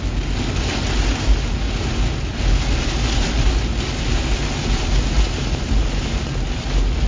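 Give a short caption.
Heavy rain drumming on a car's roof and windshield, heard from inside the cabin over the low rumble of the car and its tyres on the flooded road. The rain noise swells louder now and then.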